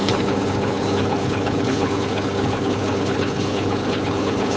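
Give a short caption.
A steady low hum, like a motor or electrical hum, holds unchanged throughout, with a few faint light clicks now and then.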